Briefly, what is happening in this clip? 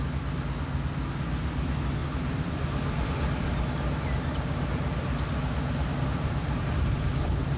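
Lead EMD GP38-2 diesel locomotive's air horn sounding the grade-crossing signal.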